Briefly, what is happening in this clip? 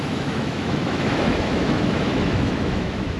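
Ocean surf breaking on a shore.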